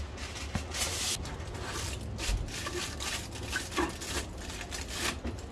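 Aluminium foil being folded and pressed around a fish parcel by hand: irregular crinkling and rustling with scattered sharp crackles.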